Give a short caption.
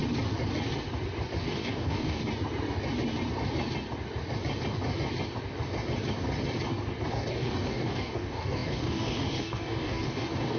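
Humsafar express coaches hauled by a WAP7 electric locomotive running past close by at speed, a steady loud noise of wheels on rail.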